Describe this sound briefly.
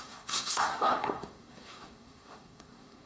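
Kitchen knife cutting through raw potatoes on a plastic cutting board.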